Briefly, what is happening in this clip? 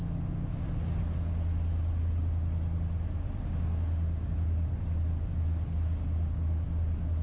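A 40-foot trawler's diesel engine running steadily underway, a deep, even drone.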